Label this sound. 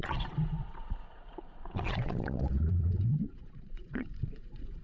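water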